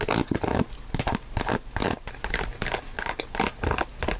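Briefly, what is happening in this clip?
Fingers rummaging in a hand-held container of food: an uneven, continuous run of crinkles, scrapes and small clicks.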